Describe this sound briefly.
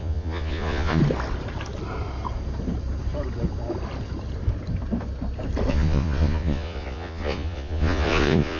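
Steady low rumble of a boat's engine running, with wind on the microphone and faint voices.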